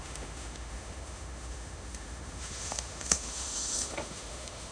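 Tyres of a Traxxas TRX-4 Defender RC crawler rolling over dry fallen leaves, a scattered crackling and rustling, with one sharp click about three seconds in.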